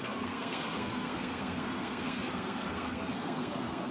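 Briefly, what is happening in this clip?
Diesel-powered lift concrete mixer running, a loud, steady engine drone with a few faint knocks.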